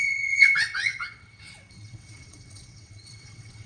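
A bird calling: one long, high, held note, then a quick run of shorter falling notes that dies away after about a second and a half.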